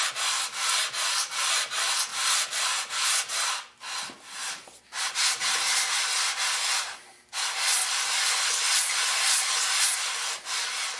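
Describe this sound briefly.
Cast-iron sole of an old Record trying plane scrubbed back and forth on wet 80-grit wet/dry sandpaper.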